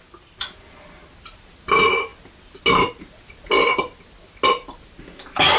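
Men belching: five short, loud burps about a second apart, the last the loudest, after gulps of canned fizzy drinks.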